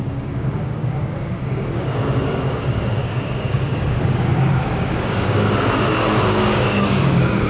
Daren St., Tamsui District - old community Night
old community Night, Traffic Sound, The distant sound of fireworks
Zoom H2n MS +XY